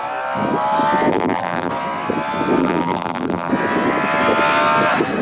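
Škoda Fabia S2000 rally car's engine pulling hard, its pitch climbing slowly for about four and a half seconds, then cutting off suddenly as the driver lifts, with wind buffeting the microphone.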